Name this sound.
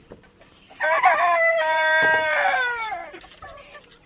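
chicken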